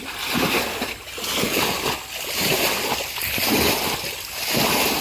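Shallow muddy canal water splashing and sloshing in irregular bursts as people wade and work their hands through it.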